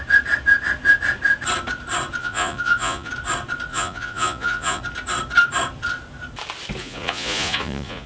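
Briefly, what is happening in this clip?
A small metal file works back and forth in quick, even strokes through the drilled slot of a thin copper knife guard, the guard ringing with a steady tone. Scattered clicks and knocks come before the filing starts.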